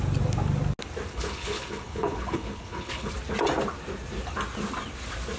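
A hand peeler scraping the skin off a ridged luffa gourd for about a second, then chickens clucking now and then, with one loud cluck near the middle.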